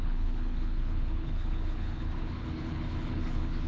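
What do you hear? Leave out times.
Steady low electrical hum of refrigeration machinery, unchanging throughout, from a freezer that has just been plugged in and whose compressor has not yet started.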